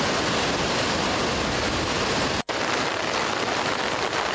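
Flooded Licungo River, muddy floodwater rushing and breaking in surging waves as a steady loud roar. The sound cuts out for an instant about two and a half seconds in, then the rushing resumes.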